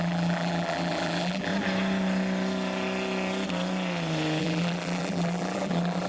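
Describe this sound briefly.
Diesel truck engines running hard under load in a truck pull: a loud, steady high-revving drone that wavers and dips in pitch.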